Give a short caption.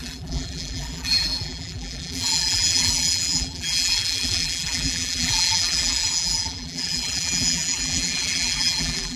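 NSW TrainLink OSCAR H set double-deck electric train rolling slowly past over a low rumble.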